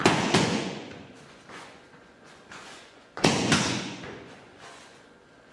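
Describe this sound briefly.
Boxing-glove jabs landing on a partner's raised hands and forearms.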